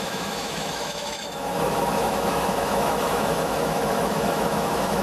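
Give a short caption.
Evergreen BT-104 planetary abrasive-belt tube grinder running, its belts grinding a bent exhaust pipe with a steady rasping hiss.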